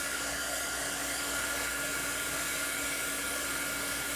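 Handheld hot-air dryer running steadily, a constant rush of air with a steady whine, blown over freshly applied chalk paste to dry it.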